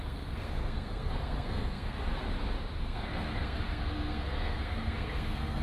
Ice Factory
Binaural recordings
Sony PCM D100+ Soundman OKM II